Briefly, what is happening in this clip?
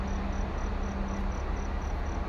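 Steady low rumble of a moving vehicle, with insects chirping in an even, rapid pulse high above it.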